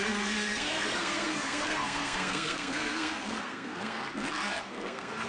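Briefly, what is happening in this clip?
Motocross dirt bike engines racing around a track: several engines at once, revving hard and backing off, their pitches rising and falling over one another without a break.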